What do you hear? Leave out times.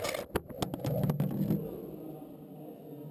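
Air rushing through a pneumatic tube system blown by vacuum cleaners, heard from inside the travelling capsule.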